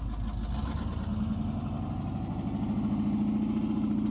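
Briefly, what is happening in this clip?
Lifted Chevy Blazer mud truck's 350 Chevy small-block V8 revving up and down again and again under load, its pitch rising and falling several times.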